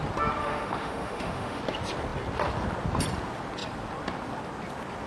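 Outdoor background noise with a steady hiss of distant traffic, a short horn-like toot about half a second in, and scattered sharp taps, several about half a second apart, in the middle.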